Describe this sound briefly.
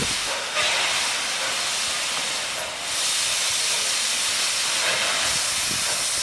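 Steam locomotive No. 93, a 2-8-0, hissing loudly as it eases out of the engine house, with steam jetting from the front of the engine by its cylinders.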